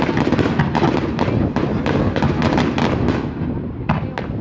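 Fireworks display: rapid, overlapping bangs and crackles of aerial shells bursting over a steady low rumble. The barrage thins out about three seconds in to a few separate bangs.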